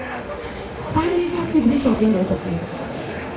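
Indistinct chatter of several people talking, with one voice coming through more clearly in the middle.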